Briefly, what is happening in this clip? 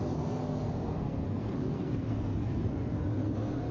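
Crate late model race cars' V8 engines running at racing speed on a dirt track, a loud, unbroken engine noise whose note wavers up and down.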